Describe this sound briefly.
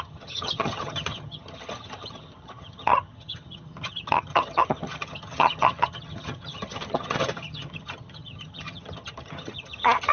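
Young chickens giving short cheeps and clucks over a low hum.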